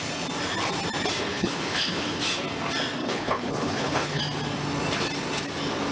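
Cedar shake mill machinery running: a steady mechanical din with irregular knocks, clatter and brief high squeals from saws, feed wheels and conveyors.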